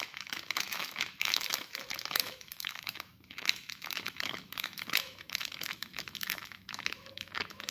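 Dense, irregular crinkling and crackling handling noise while chickpea flour is added to a bowl of mashed potato and garlic; it cuts off suddenly near the end.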